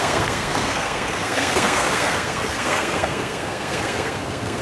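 Steady ambience of river water and wind: an even wash of noise with no distinct splashes or events.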